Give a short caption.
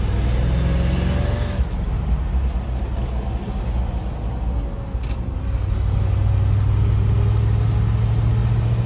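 GMC C7000 boom truck's 366 big-block V8 heard from inside the cab while driving, running smoothly with a low rumble.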